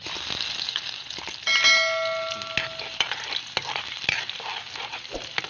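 Chopped garlic sizzling as it hits hot cooking oil in a wok, stirred with a ladle that clicks and scrapes against the pan. About one and a half seconds in, a metallic clang rings for about a second, the ladle striking the wok.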